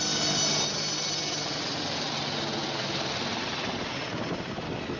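Helicopter running, a loud steady rush of engine and rotor noise with a low hum underneath.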